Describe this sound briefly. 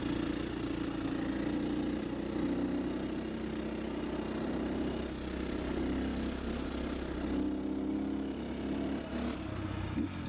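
KTM EXC-F 500's single-cylinder four-stroke engine running hard under way, its revs rising and falling again and again.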